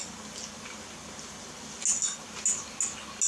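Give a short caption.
Metal fork clinking and scraping against a ceramic bowl while someone eats fried rice: about ten short, sharp clinks.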